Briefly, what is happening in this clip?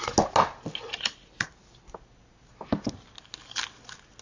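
Thin plastic baggie crinkling as it is handled and pressed flat by hand.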